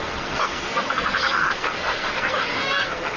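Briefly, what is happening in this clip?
A seabird colony calling: many overlapping harsh calls.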